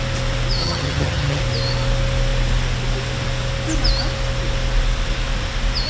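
A small bird calling: four short, high, down-sliding chirps spaced a second or two apart, over a steady low hum.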